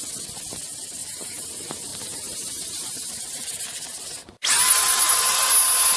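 Hand sanding of a plywood panel with a sanding sponge: a steady rasping hiss with faint stroke-by-stroke pulses. A little over four seconds in, a cut brings a louder DeWalt handheld blower running with a steady high whine, which stops abruptly near the end.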